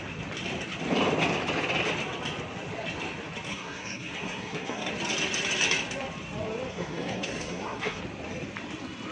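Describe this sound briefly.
Busy metro station ambience: many people talking and walking, with the rolling rumble of a wheeled shopping trolley on the tiled floor, and a few louder swells along the way.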